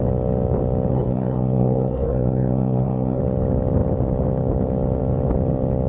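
Vespa scooter engine running at a steady speed: a loud, even drone that holds one pitch throughout. It starts and stops abruptly.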